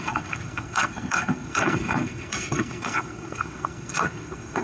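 Spatula knocking and scraping against a frying pan while stirring vegetables: a string of light, irregular clicks, roughly two a second.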